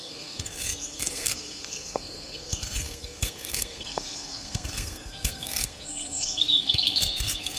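Knife slicing and scraping through a whole lamb carcass in short strokes, with birds chirping throughout and a louder run of birdsong about six and a half seconds in.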